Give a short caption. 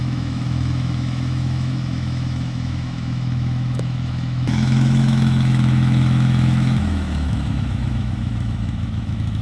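Allis-Chalmers T816 garden tractor engine running steadily while mowing.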